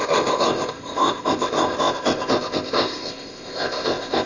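Coping saw cutting across hardwood with quick back-and-forth rasping strokes, several a second, removing the waste section of a hand-cut dovetail joint; the strokes grow fainter in the last second or so.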